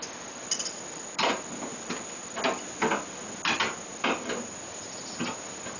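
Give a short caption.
Irregular clicks, taps and short bouts of metallic clatter from hand tools and parts being handled at an air conditioner's outdoor unit, over a faint steady high-pitched tone.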